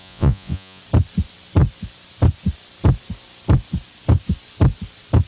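A steady heartbeat, a strong beat followed closely by a softer one, repeating about one and a half times a second over a faint low hum.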